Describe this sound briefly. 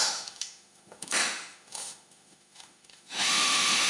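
DeWalt cordless drill driving a small self-tapping screw into the patio door frame.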